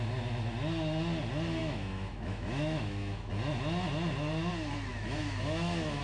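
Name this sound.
chainsaw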